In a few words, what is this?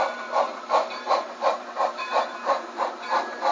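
model locomotive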